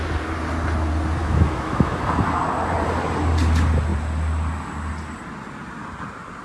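Wind buffeting the microphone with a low rumble that drops away about five seconds in, over a broad hiss that swells and fades, peaking about two seconds in.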